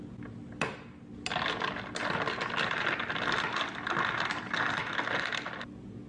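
A metal spoon stirring iced coffee in a glass can, with the spoon and ice cubes clinking rapidly against the glass for about four seconds before stopping. A single sharp knock comes about half a second in.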